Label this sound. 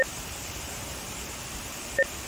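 sync beep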